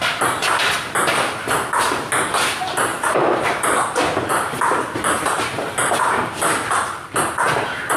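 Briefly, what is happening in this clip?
Table tennis rally.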